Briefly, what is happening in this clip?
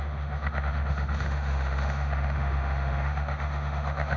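Heavy construction machine's diesel engine running at a steady speed.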